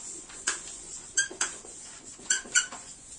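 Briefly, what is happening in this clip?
Dry-erase marker squeaking against a whiteboard while a word is written.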